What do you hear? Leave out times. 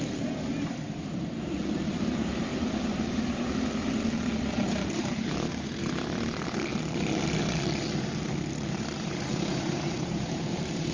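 Small racing engines droning steadily on a dirt track.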